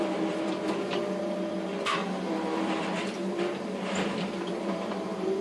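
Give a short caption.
Liebherr crane's engine and hydraulics running steadily, heard from inside the operator's cab.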